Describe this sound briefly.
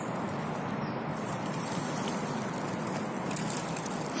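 Eurasian red squirrel husking sunflower seeds: faint small crackles of shells over a steady hiss.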